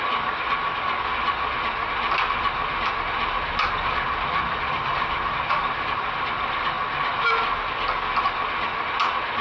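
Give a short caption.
Sound-fitted Bachmann Class 08 shunter model idling: the DCC sound decoder plays a diesel shunter's idle through the model's small speaker, with scattered clanks and rattles.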